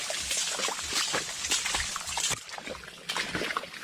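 Footsteps squelching and splashing through wet mangrove mud, with leaves and branches rustling and scraping as people push through the thicket. It comes as a dense, irregular run of short crackles and soft thuds.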